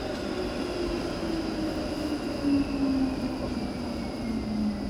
Sound effects > Vehicles
A tram arriving by in Tampere, Finland. Recorded with OnePlus Nord 4.
tram, vehicle, transportation